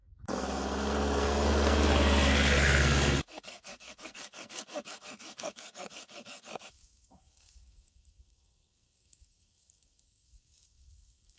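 A loud steady drone for about three seconds that cuts off abruptly, then a hand saw cutting through a dead log in quick even strokes, about four a second, for some three seconds. Faint crackling of a wood fire follows.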